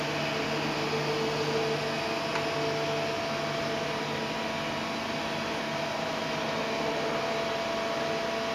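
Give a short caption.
Steady hum of idling machine-shop machinery: several constant tones over an even fan-like hiss.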